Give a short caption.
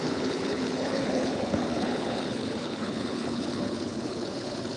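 N gauge model trains running on the layout.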